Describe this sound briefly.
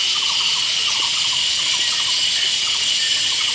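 A steady, shrill chorus of forest insects, with a quick, continuous train of short lower chirps beneath it.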